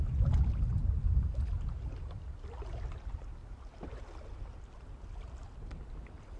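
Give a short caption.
Bamboo raft being poled on a river: water lapping and sloshing around the raft.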